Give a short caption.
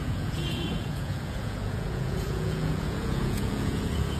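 Steady low rumble of street traffic, with a few sharp knocks scattered through it.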